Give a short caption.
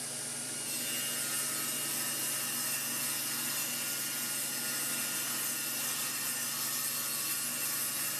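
Table saw running steadily as it rips oak boards to width, the blade's cutting hiss laid over the motor's hum.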